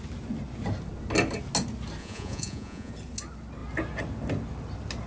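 Metal hand tools clicking and clinking against a steel pipe fitting in a bus engine compartment, in scattered, irregular strokes, while the fitting is being installed.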